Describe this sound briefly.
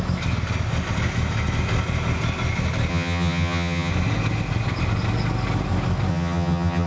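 Mitsubishi Lancer Evolution VIII's turbocharged four-cylinder running loud on E85, just after a cold start.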